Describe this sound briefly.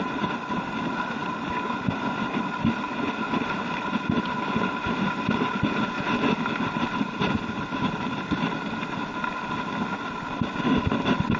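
Mountain bike rolling over a loose gravel track: a steady hum under a clatter of sharp knocks and rattles as the bike jolts over stones.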